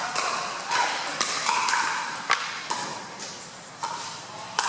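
Pickleball paddles hitting a hard plastic ball in a quick exchange at the net: sharp pops about two a second for the first three seconds, then one more pop near the end. A murmur of voices in a large hall runs underneath.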